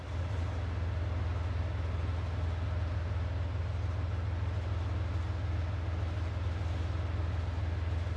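Soviet T-55 AM2 tank's V12 diesel engine idling with a steady, loud low rumble.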